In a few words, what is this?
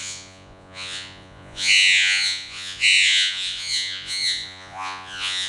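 parakeet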